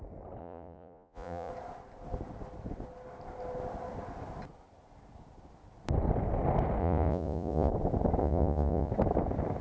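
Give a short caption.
Wind buffeting a head-mounted camera's microphone.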